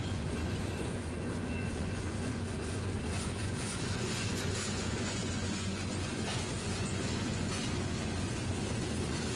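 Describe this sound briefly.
Loaded coal cars of a freight train rolling past close by: a steady rumble of steel wheels on rail, with scattered clicks over the rail joints and a faint high squeal now and then.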